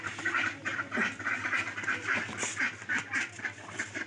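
Domestic ducks quacking, a run of short calls in quick succession, about three to four a second.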